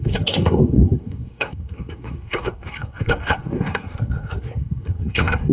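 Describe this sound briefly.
A Predator 301cc single-cylinder engine running at a steady speed.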